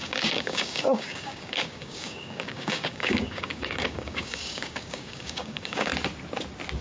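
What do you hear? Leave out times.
Newspaper crinkling and rustling under schipperke puppies moving about on it, in scattered short crackles and scratches.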